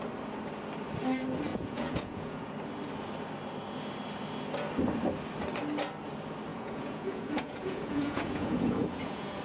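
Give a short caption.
Diesel engine of a Cat excavator on a rail work train running steadily, with about a dozen irregular clanks and knocks as it handles railroad ties.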